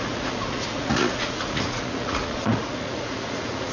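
Two sharp knocks about a second and a half apart, with a few fainter clicks, over a steady low hum.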